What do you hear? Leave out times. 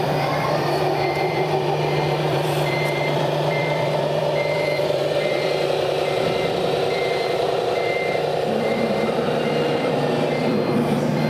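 Sound module of a radio-controlled Wedico CAT 966G wheel loader playing a diesel engine sound with a reversing beeper.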